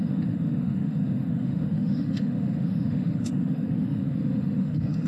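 Steady low hum of room noise with no speech, broken by a couple of faint clicks and a short louder sound just before the end.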